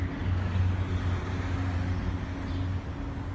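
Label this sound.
diesel locomotive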